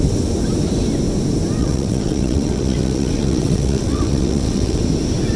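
Beach ambience: a steady low rumble of wind and distant surf, with a few faint, short high calls now and then.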